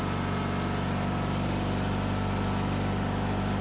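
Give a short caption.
John Deere 420 garden tractor's engine running steadily under load as its front blade pushes a pile of gravel.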